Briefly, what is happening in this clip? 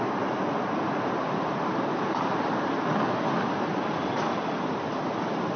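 Steady city street noise of distant traffic.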